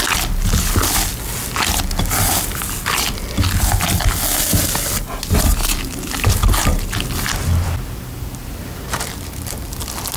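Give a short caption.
Gloved hands kneading a soft potato-and-flour dough in a glass bowl: sticky squelching and crackling from the dough and gloves.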